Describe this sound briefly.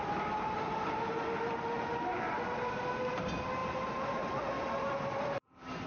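Hand-cranked exhibit machinery whirring and rattling, with a whine that rises slowly as the wheel is turned.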